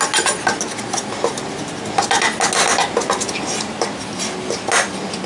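Wooden spoon scraping and tapping against a frying pan as dry desiccated coconut is stirred and toasted, in uneven groups of short scratchy strokes, with one sharp knock near the end.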